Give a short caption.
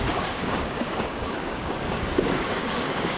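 Sea waves surging and breaking against concrete tetrapods of a breakwater, a steady wash of surf with wind buffeting the microphone.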